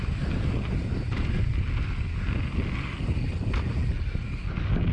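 Wind buffeting the microphone of a bike-mounted action camera as a mountain bike rolls fast down a dirt trail, with a steady rumble from the tyres and frame and a couple of short sharp knocks from the bike.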